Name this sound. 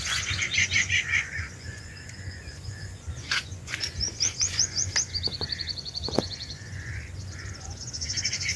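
bird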